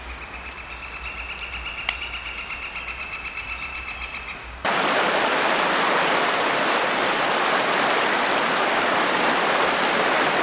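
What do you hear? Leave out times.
A mountain river rushing steadily over rocky riffles.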